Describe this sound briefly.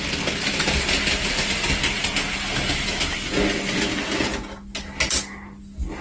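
Bachmann Peter Sam model locomotive running around a model railway track with its coaches: a steady mechanical whirr with fine clicking clatter from the wheels on the rails.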